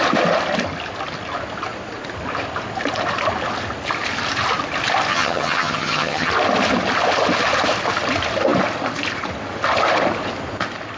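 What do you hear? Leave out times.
Hands splashing and sloshing through shallow muddy water in irregular bursts as someone gropes along the bottom for fish.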